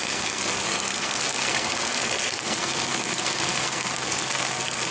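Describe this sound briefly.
Heavy rain hitting a semi truck's windshield and cab at highway speed, a dense steady hiss over the low, even drone of the truck's diesel engine.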